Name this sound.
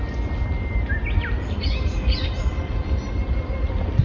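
bird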